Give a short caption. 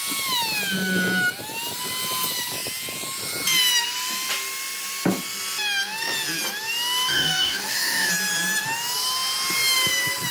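Handheld electric trim router cutting into a solid wood block, its high whine dipping in pitch each time the bit bites under load and recovering as it eases off.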